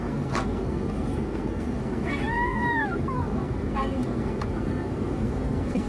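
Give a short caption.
Steady rumble of a vehicle driving slowly over a rough dirt track, heard from inside the cab.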